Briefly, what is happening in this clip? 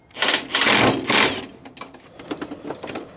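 Cordless drill driving M6 bolts into the coop's steel frame in short bursts of running.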